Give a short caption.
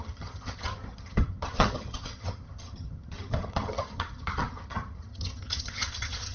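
A box of Upper Deck Trilogy hockey cards being opened by hand: packaging is torn and crumpled in uneven bursts, with a few sharp knocks from handling the box.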